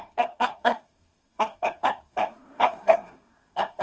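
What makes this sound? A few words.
chicken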